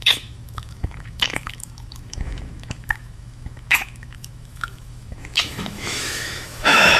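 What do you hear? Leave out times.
Close-miked kisses.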